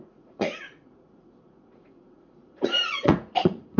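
A man coughing and gagging on a mouthful of foul-tasting food: one short cough about half a second in, then a loud strained gag near the end, followed by three sharp coughs.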